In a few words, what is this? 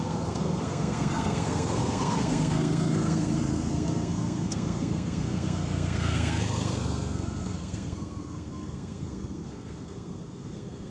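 traffic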